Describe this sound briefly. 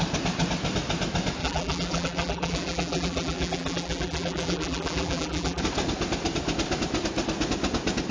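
Steam traction engine working on the road, its exhaust beating in a rapid, even rhythm as it comes closer.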